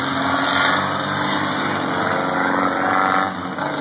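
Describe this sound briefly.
Race car engines at high revs passing one after another on a wet track, the pitch dropping as each car goes by and climbing again with gear changes.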